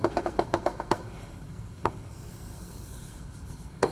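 Chalk tapping and scraping on a blackboard as a circle is drawn: a faint, quick run of about eight short taps in the first second, then one more about two seconds in.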